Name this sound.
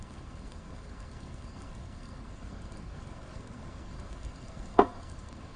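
glass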